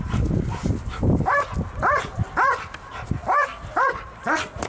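Young DDR German Shepherd barking repeatedly in drive at an agitator during bite training: about seven sharp barks from one and a half seconds in, each a quick rise and fall in pitch.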